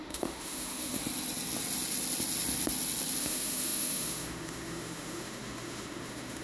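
A few small clicks of a Z scale toy locomotive being knocked about by a cat's paw on its track, the loudest a single sharp click about two and a half seconds in, over a faint steady hum.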